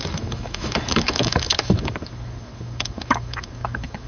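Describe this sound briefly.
Handling noise close to the phone's microphone inside a cardboard box: scattered small clicks, taps and rustles.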